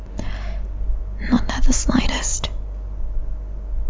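A woman whispering a few soft words.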